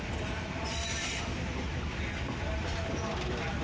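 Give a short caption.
Passenger train running along the rails, heard from aboard: a steady low rumble with several short, high-pitched wheel squeals and clicks as it runs through the station yard's points.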